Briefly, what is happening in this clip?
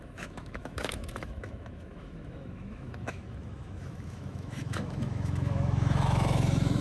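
A motor vehicle passing close by.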